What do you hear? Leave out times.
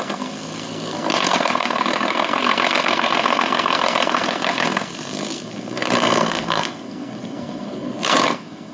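Small black desk fan rattling as a Bengal cat paws and noses at it: short clattering bursts.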